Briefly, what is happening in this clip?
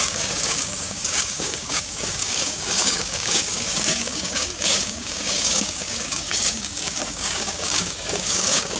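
Forest-floor ambience: dry leaf litter rustling and crackling in irregular bursts over a steady high hiss.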